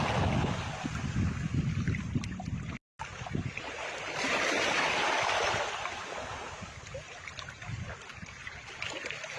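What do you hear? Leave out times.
Outdoor wind blowing across the microphone in gusts, with water washing below.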